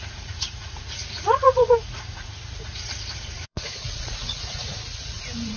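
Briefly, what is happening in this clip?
Chickens clucking and calling now and then.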